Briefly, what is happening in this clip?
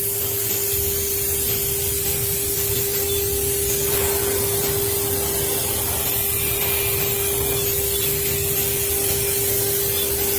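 CNC router spindle running with a steady, high whine while its bit cuts a letter groove into a wooden board, over a continuous hiss.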